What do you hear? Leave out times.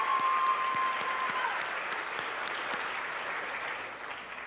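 Audience applause.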